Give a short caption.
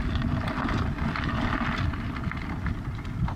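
Electric scooter rolling along a park path: a steady low rumble of wind and tyre noise, with scattered small clicks and rattles.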